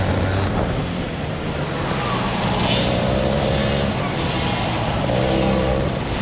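Engine of a 50cc two-stroke youth motocross bike racing, heard close up from on the bike: the revs climb and fall with the throttle, easing off about one and a half seconds in, then rising again in several pulls.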